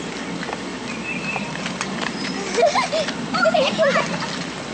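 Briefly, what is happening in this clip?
Distant children's voices outdoors.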